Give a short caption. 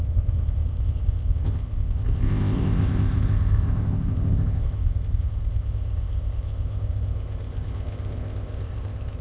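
1979 BMW R100RT's air-cooled flat-twin boxer engine running after a bottom-end rebuild.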